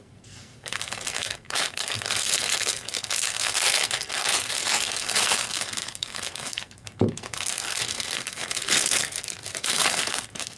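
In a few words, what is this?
foil wrapper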